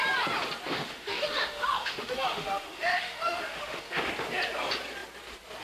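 A crowd of spectators shouting and talking over one another, no single voice clear, with a steady low hum underneath.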